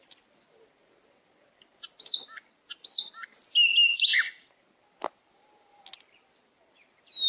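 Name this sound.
bird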